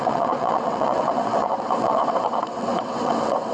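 Stylus writing a word on a tablet screen: an uneven rubbing noise that sets in at once and stops just before the end.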